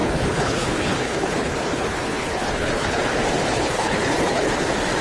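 Small waves washing over and breaking against the boulders of a rock jetty: a steady rush of surf.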